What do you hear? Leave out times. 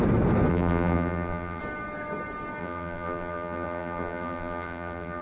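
Metro train standing at the platform.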